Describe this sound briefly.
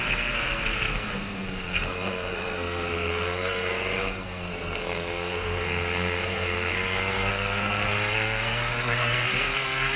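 Racing kart engine heard onboard at full race pace, its revs climbing along the straights and dropping away into the corners several times.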